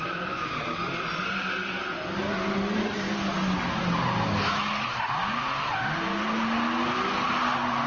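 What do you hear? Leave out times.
Drift cars' engines revving hard, rising and falling again and again as they slide through hairpin bends, with tyres squealing and skidding on the tarmac.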